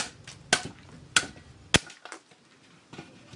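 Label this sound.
spray can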